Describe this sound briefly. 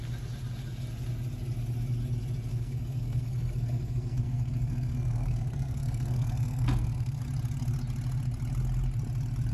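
Steady low drone of a car driving, with engine and road noise.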